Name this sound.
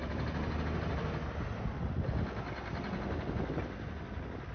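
truck engine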